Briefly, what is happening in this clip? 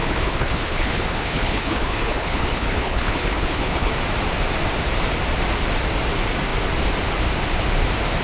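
Steady rushing of a large waterfall in full spring flood, heavy water pouring over the falls.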